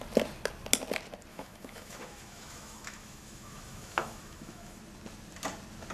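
Handling noise of a phone being slipped into a leather handbag with metal buckles: a quick run of clicks and taps about half a second to a second in, then two single sharp knocks later on.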